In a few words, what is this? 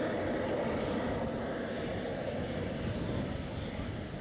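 aircraft engine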